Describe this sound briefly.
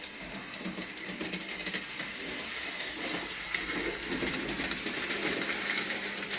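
Small electric motor of a Bachmann Rheneas model locomotive whirring as it runs with its trucks and box van, over a rapid fine clicking of wheels on the track.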